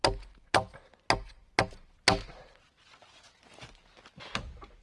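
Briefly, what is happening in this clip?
A machete chopping into a wooden log.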